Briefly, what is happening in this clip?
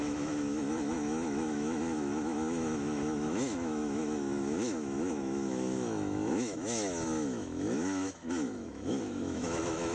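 A vehicle engine running hard with constantly changing revs.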